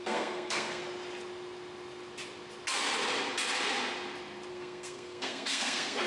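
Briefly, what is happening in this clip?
Arc welding on a sheet-steel box.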